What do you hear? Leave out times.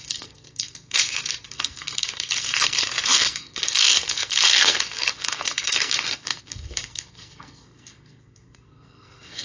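Trading cards handled with light clicks and taps.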